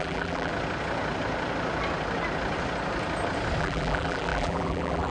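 Street traffic: a steady rush of passing vehicles, whose hiss thins out about a second before the end.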